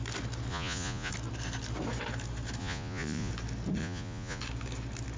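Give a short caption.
Rubber adhesive tape being peeled and torn away from the edge of a cracked laptop touchscreen digitizer: a faint, irregular run of scratchy crackles and ticks over a low steady hum.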